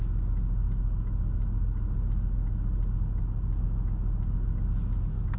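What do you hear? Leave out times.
Porsche 718 Boxster S's turbocharged flat-four engine running while the car drives, over tyre and road rumble.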